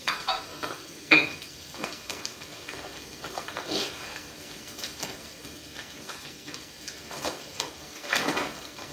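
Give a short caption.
Diced potatoes frying in oil and butter in a stainless steel skillet, a steady low sizzle. Scattered clinks and knocks of kitchenware being handled.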